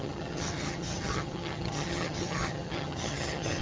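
Pencil scratching faintly across thick dot-grid notebook paper in a series of short strokes, drawing small rectangular boxes.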